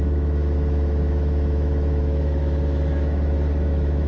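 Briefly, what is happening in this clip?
Mini excavator's diesel engine running at a steady speed, with no change in pitch.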